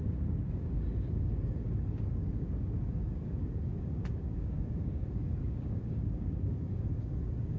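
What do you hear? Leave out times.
Airbus A319 on its takeoff roll and lift-off, heard from inside the cabin over the wing: a loud, steady, low rumble of the jet engines at takeoff thrust.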